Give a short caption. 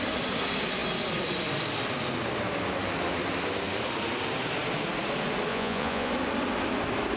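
Boeing 747-8I's four GEnx jet engines on landing approach, passing low directly overhead.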